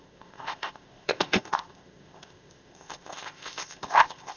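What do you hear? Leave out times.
Plastic wrapping being snipped with scissors and torn off a small boxed pin: scattered faint snips and rustles.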